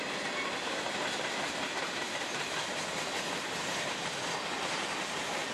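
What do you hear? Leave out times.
Freight train cars rolling steadily past at close range, a continuous rumble and rattle of wheels on rail.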